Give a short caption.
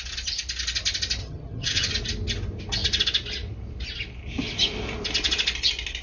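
Wild birds calling at a backyard feeding spot, azure-winged magpies among them: a dense, raspy chatter that breaks off now and then, with a few short high chirps.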